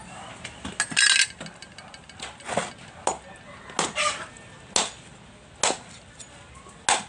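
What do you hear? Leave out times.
A large cleaver chopping raw pork knuckles on a wooden log chopping block.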